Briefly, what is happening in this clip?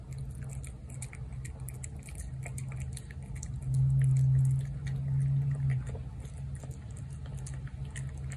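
A domestic cat chewing food from a plate: a steady run of small clicks as it eats.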